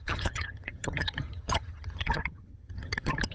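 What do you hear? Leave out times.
Sea water sloshing, gurgling and splashing around a camera moving in and out of the surface, heard partly underwater as a muffled low rumble, with many short irregular splashes.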